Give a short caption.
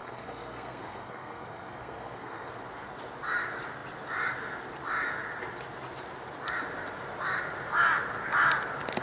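Flock of Bohemian waxwings giving their high, thin trilling calls over and over.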